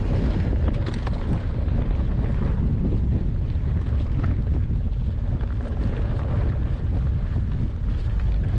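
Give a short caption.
Wind rushing over the microphone of a mountain bike descending a rough trail at speed, with the rattle of the bike over the ground.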